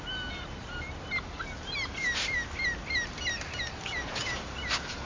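Birds chirping, many short repeated calls, over a steady low rumble of outdoor ambience.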